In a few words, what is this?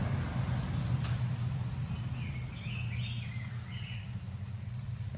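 engine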